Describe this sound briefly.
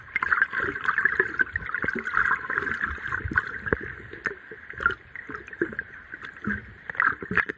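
Underwater sound picked up by a submerged action camera in its waterproof case on a lake bed: a steady, muffled crackling and gurgling of water with many small irregular clicks and knocks.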